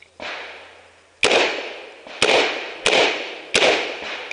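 Revolver fired five times, the first shot about one and a half seconds in and the rest coming about two-thirds of a second to a second apart, each shot trailing off in an echo.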